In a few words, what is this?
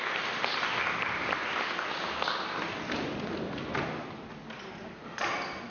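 audience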